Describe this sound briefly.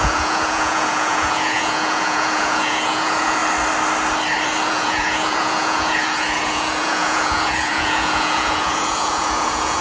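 Electric heat gun running steadily, its fan blowing hot air with a faint constant hum, held low over wet epoxy resin to push and feather the white pour.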